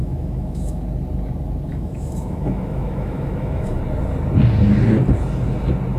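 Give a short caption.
A car's low engine and cabin rumble while it waits at a red light.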